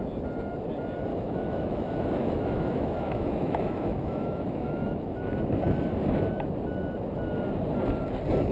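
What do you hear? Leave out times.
Wind rushing over the camera's microphone in flight.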